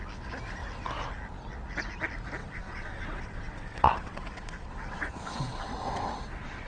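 Ducks quacking in short, scattered calls around the feeder, with one sharp click about three and a half seconds in.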